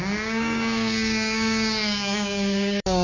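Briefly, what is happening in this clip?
Two-stroke Stihl chainsaw running at high revs, cutting through a log, its engine pitch dropping and climbing back again and again throughout.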